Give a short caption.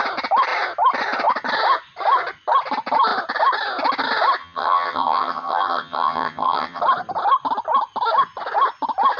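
White-breasted waterhen calls.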